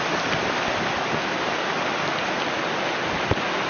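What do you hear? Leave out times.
Muddy, silt-laden water pouring off a rock ledge and rushing over boulders: a steady rush.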